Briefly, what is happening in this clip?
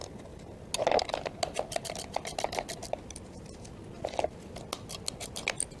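Wrench working nylon-insert lock nuts off the stainless-steel wiper bracket of a floor-scrubber scrub deck.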